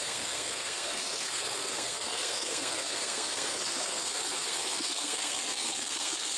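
Shallow stream running over rocks, a steady rush of water that grows louder about four and a half seconds in.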